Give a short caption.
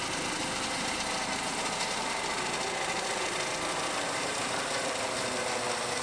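Turbine helicopter with a ducted fenestron tail rotor lifting off and climbing overhead: a loud, steady whine over the rushing of its rotor, with a few high tones that drift slightly in pitch.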